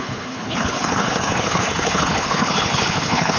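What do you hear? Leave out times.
Road traffic with heavy diesel trucks passing on the street below.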